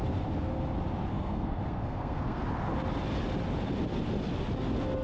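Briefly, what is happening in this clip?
Car driving at road speed: steady tyre and road noise with wind rushing over the microphone.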